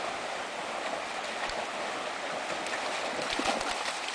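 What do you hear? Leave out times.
Shallow river rushing over rocks and small rapids: a steady wash of flowing water.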